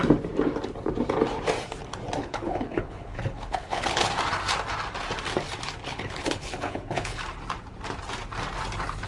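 Hands opening a cardboard mailer box and rustling the tissue paper inside: a dense run of crinkles, scrapes and small knocks, busiest around three and a half to four and a half seconds in.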